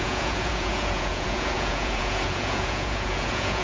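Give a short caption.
Dog food production line machinery running: a steady, even mechanical noise with a faint hum and no distinct knocks or changes.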